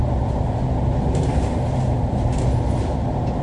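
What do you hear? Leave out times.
Steady low rumble of a bus's engine and tyres, heard from inside the bus on the move through a road tunnel.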